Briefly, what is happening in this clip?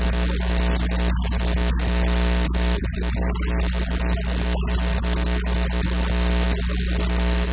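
Steady electrical mains hum on the recording: a low buzz made of a stack of steady tones.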